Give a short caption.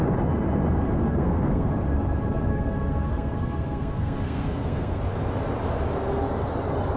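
Thunder rumbling and slowly dying away over a steady hiss of rain.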